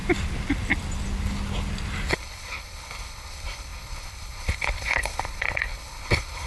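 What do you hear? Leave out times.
Dogs playing.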